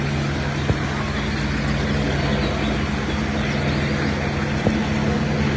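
Steady low engine hum with no change in pitch, and a couple of faint ticks.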